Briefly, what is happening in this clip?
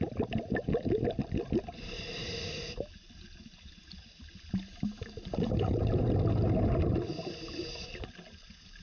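Scuba divers breathing through regulators underwater.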